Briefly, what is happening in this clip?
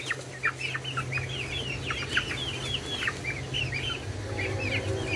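Chickens leaving their coop.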